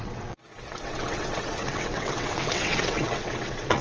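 Beef curry bubbling and frying in an aluminium pot as it is stirred with a wooden spoon, with a knock of the spoon against the pot near the end. The sound cuts out for a moment about half a second in.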